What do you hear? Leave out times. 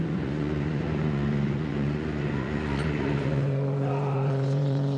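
Diesel pickup truck engines under heavy load, pulling a weight-transfer sled.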